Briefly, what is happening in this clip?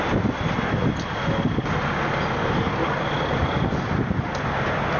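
Steady hiss at a heavily smoking building fire.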